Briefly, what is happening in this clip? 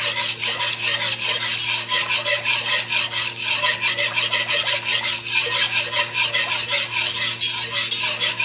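Metal spoon stirring granulated sugar into a little water in a pot, scraping round the bottom in quick, even strokes while the sugar dissolves.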